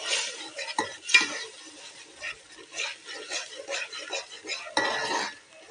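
A spoon stirring and scraping thick masala paste as it fries in a metal pot, with irregular knocks of the spoon against the pot. The loudest knock comes about one and a half seconds in, and a longer run of scraping comes near the end.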